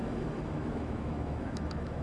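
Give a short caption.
Road traffic: cars passing on a city street over a steady low rumble.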